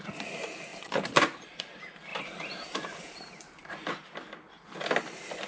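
Wiring being handled and plastic wire connectors pushed together behind a motorcycle's front fairing: a low rustling with several sharp clicks.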